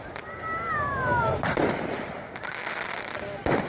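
Aerial fireworks going off: two sharp bangs about two seconds apart, the second near the end. A falling whistle comes just before the first bang, and a crackling hiss follows it.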